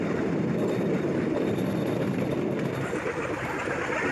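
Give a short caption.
Bamboo train (norry) running along the rails, giving a steady loud noise from its small engine and its wheels on the track.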